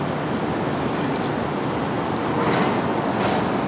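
Steady hiss of city street background noise, with a few faint ticks and a slight swell about three seconds in.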